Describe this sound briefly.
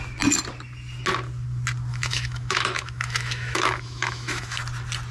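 Small steel-cased microwave motors being pried apart with a screwdriver and pliers to salvage their copper: irregular metallic clicks, scrapes and clinks, with a few sharper knocks of parts striking metal or dropping into a bucket.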